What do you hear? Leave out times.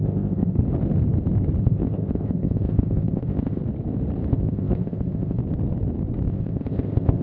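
Wind rushing over the microphone of a camera on a hang glider in gliding flight.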